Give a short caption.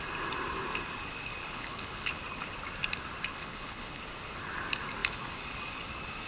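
Scuba diver breathing underwater.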